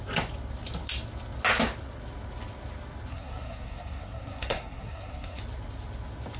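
A few sharp clicks and clacks as a hand-crank can opener finishes cutting a large can and is set down on the counter, the loudest about one and a half seconds in. A few seconds later comes one more knock, the can against a metal mixing bowl as the gravy is tipped out, over a steady low hum.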